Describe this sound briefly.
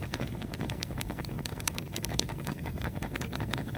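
Flour pouring in a steady stream into a ceramic bowl: a continuous fine pattering crackle over a steady low rumble.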